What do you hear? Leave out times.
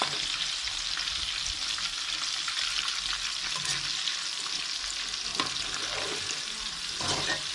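Marinated chicken pieces going into hot oil in a metal karahi.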